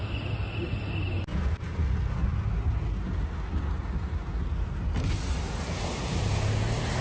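Cars driving through a flooded street: a steady low rumble of traffic noise, changing abruptly twice as one recording gives way to the next.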